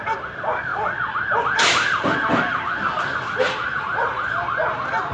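Police siren wailing in a fast rising-and-falling yelp, about three cycles a second, with people's voices underneath.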